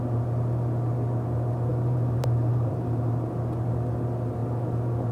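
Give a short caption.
Westinghouse hydraulic elevator in service.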